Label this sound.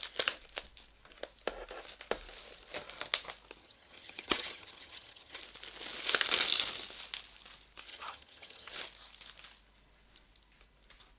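shrink wrap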